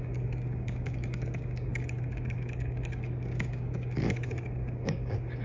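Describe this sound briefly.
Fingers typing on a laptop keyboard: a quick, uneven run of light key clicks over a steady low hum.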